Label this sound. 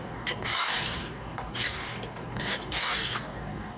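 RC truck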